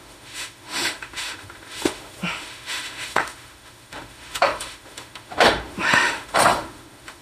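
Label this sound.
coil spring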